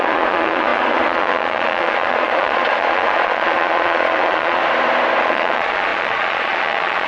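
Light training aircraft's engine and propeller at takeoff power, heard from inside the cockpit during the takeoff roll and lift-off: a steady, loud drone with rushing noise. A few steady low tones in the drone fade out about five and a half seconds in.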